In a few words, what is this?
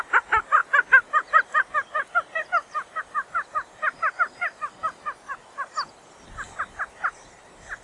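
grouse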